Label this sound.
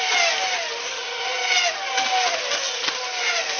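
race car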